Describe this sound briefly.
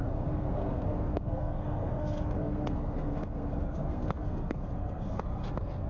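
Sharp pops of pickleball paddles striking the plastic ball, coming irregularly from this and neighbouring courts, over a steady low rumble.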